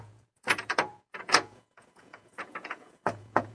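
Rusty wrought-iron handle of an old wooden door being pulled and worked, the locked door clanking and rattling against its latch in a series of sharp knocks.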